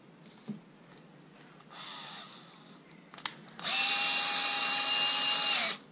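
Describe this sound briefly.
Green Bosch cordless drill-driver driving a screw to fasten a lens holder back in place: a short run.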